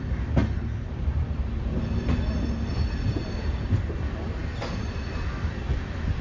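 Express train rolling into a station platform, heard from an open coach doorway: a steady rumble of wheels on rails with two sharp clacks, about half a second in and near the end, and a faint high wheel squeal in the middle.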